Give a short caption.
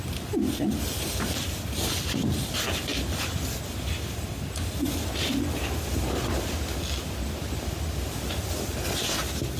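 Scattered soft rustles and light clicks of a lead rope and harness fittings being handled as the rope is threaded through a miniature horse's driving harness.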